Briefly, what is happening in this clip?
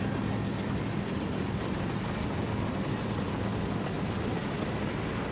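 Freight cars (covered hoppers, gondolas and boxcars) rolling past at close range: a loud, steady rolling rumble of wheels on rail, with a thin steady tone running through it.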